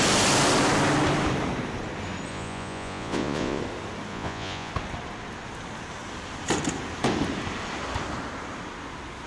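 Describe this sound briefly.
Aerial fireworks shells bursting some way off: about a dozen sharp bangs at irregular intervals, over steady road traffic.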